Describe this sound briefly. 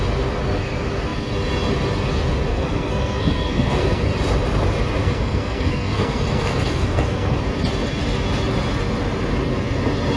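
Freight train cars rolling past close by: a steady rumble of steel wheels on rail with faint clicks from the wheels.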